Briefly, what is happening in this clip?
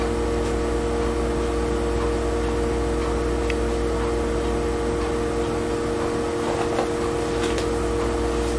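Steady electrical hum of several even tones, with a few faint ticks scattered through it.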